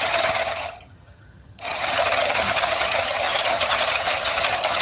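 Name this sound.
RC car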